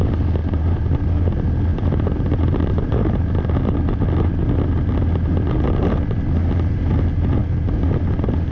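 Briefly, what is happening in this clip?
Steady drone of a motorbike on the move.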